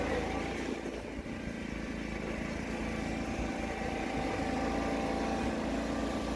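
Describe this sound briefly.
John Deere 425 lawn tractor's Kawasaki liquid-cooled V-twin engine running steadily.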